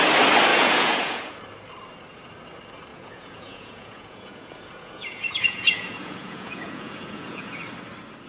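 Heavy rain falling on leaves, cutting off abruptly about a second in. Then faint outdoor quiet with a steady high insect drone, and a short burst of bird chirps just past the middle.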